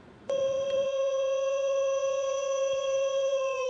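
A man's long ceremonial call through a microphone. It is one held, steady-pitched note that starts suddenly and begins to slide down in pitch near the end.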